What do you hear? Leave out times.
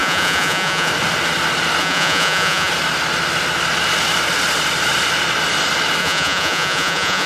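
Caterpillar 6015B demolition excavator's diesel engine and hydraulics running steadily as it works, a constant drone with a high whine over it.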